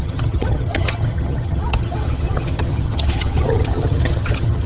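Outdoor ambience over a steady low hum: a high, rapid trill starts about two seconds in and lasts over two seconds, with scattered light clicks and taps from footsteps and a handbag being handled.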